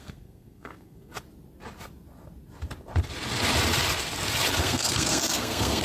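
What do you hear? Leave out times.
Wide snow pusher shovel pushed across snow-covered concrete.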